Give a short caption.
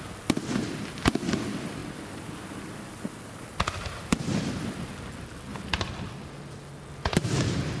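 Aerial fireworks display.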